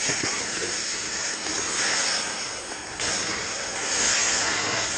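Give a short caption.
Ice hockey skates scraping and carving on the ice.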